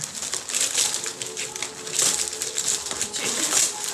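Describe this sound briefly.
Wrapping paper crinkling and tearing as a small dog rips open a wrapped present, in several short bursts of rustling.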